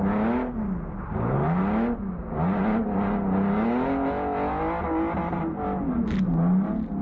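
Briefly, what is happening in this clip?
Hyundai Genesis Coupe engine revving up and down again and again as the car is drifted on a wet surface. The pitch sweeps repeatedly between low and high, sometimes holding high briefly.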